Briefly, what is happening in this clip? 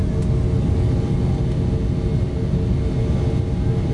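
Embraer 190 cabin noise during the climb after takeoff: the General Electric CF34 turbofans and the airflow make a steady low rumble with a constant hum over it.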